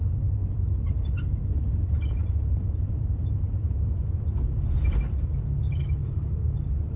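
Steady low rumble of a car on the move, heard from inside the cabin, with a brief louder hiss about four and a half seconds in.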